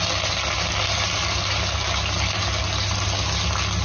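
Sliced onions sizzling as they drop into hot oil in a pan: a steady frying hiss with a few faint crackles.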